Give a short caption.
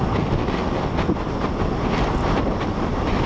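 Wind rushing over a GoPro's microphone on a fast road-bike descent, with the hum of the tyres on asphalt: a loud, steady low rumble with a few light ticks.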